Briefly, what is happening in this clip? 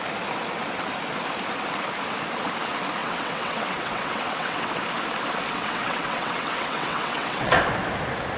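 Small rocky stream running over stones in a steady rush of water.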